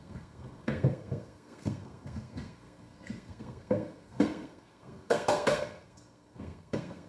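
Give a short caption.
Dishes and containers being handled at a kitchen sink: a series of knocks and clatters.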